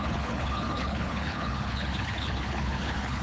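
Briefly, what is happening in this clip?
Shantui crawler bulldozer's diesel engine running with a steady low rumble as it reverses.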